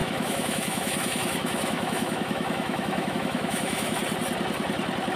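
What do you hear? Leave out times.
Engine-driven bandsaw mill running steadily while its blade rips a coconut-wood board lengthwise into planks.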